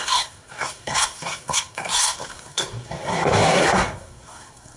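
Spatula scraping and stirring mung-lentil flour that is roasting in ghee in a metal frying pan, with a light sizzle: quick strokes, two or three a second. A louder scraping rush comes a little after three seconds in, and the sound stops about four seconds in.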